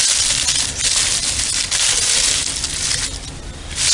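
Hand scrabbling through soybean straw, stalks, chaff and dry leaves left behind a combine, a rustling, crackling sound with a brief lull near the end. The residue is green and wet.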